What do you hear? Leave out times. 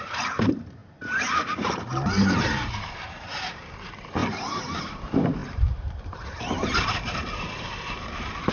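RC monster truck motor whining as it revs up and down in repeated rising and falling bursts, with sharp thumps and knocks as the truck lands, hits ramps and tumbles on the dirt.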